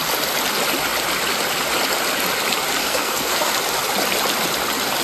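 Shallow mountain stream running over stones with a steady rushing babble.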